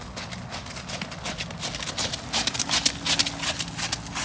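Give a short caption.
Horse's hoofbeats on wet arena footing as it is ridden past.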